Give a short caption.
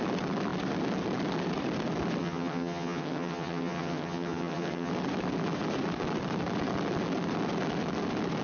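Aerial fireworks barrage at its densest. Shells and comets fire so rapidly that their bursts merge into one loud, steady, unbroken rumble with no single bang standing out.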